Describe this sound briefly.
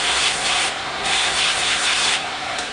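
A single-action Paasche airbrush spraying paint in on-off bursts: a hiss of air with a faint steady whistle under it. It starts with three long passes.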